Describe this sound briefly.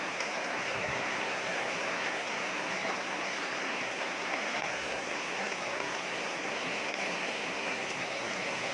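Steady rain falling, an even hiss that holds level throughout.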